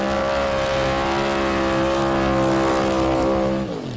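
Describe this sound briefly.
Drag race car engines revving and running hard, their pitch rising and falling several times.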